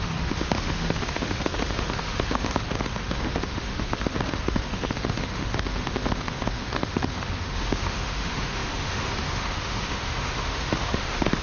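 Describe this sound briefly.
Heavy rain falling steadily on an umbrella, a dense, even patter of many drops.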